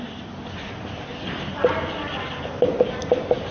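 Felt-tip marker writing on a whiteboard: soft scratchy strokes, then about five short squeaks in the second half as the tip is pressed to the board.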